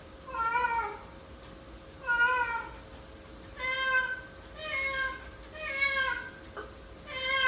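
Domestic cat meowing six times, short calls about a second apart.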